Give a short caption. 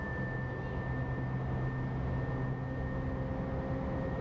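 JR East E235 series 1000 electric train running at speed, heard inside the passenger car: a steady rumble of wheels on rail, with the whine of its Mitsubishi full-SiC VVVF inverter-driven traction motors.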